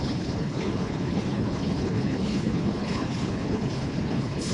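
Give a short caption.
Electric multiple-unit suburban local train running past on the track: a steady rumble of wheels on rails.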